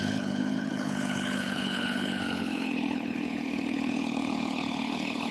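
2013 Triumph Street Triple R's 675 cc inline-three with an aftermarket exhaust catching as it starts, then idling steadily; the idle eases down a little about two and a half seconds in.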